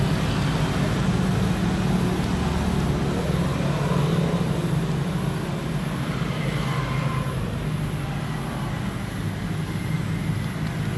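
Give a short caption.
A steady low engine drone runs throughout, with a faint haze of noise above it.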